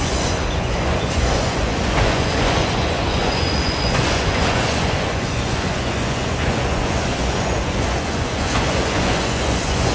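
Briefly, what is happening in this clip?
Multi-level autorack freight cars rolling past close by: a steady rumble and rattle of steel wheels on rail.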